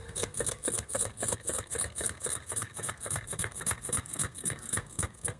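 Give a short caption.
Hand-pump vacuum suction cup being pumped against car door glass to seal it.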